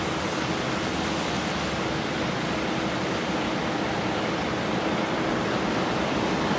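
Loud, steady rushing noise with a faint steady hum under it, cutting off suddenly near the end.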